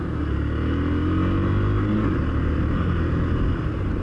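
Honda CBX 250 Twister's single-cylinder four-stroke engine running while ridden, its pitch rising through the first couple of seconds as it picks up speed, then holding steadier.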